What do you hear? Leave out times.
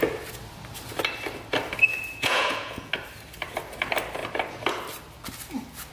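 Hand tools clinking and knocking on a dirt bike's metal parts: a string of sharp taps and clanks, some with a short metallic ring.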